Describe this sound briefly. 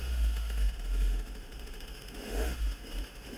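Dirt bike engine being ridden over rough rocky trail, revving up and dropping back again and again as the throttle is worked, with a heavy wind rumble on the microphone.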